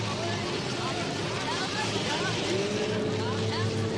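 Film soundtrack of a war scene: a vehicle engine runs steadily under scattered voices. A long held tone rises in about three-quarters of the way through.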